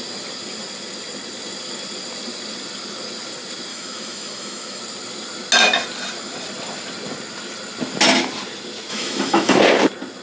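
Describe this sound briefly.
Metal pans clattering on a gas hob.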